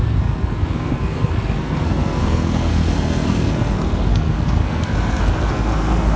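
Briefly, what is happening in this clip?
Road traffic.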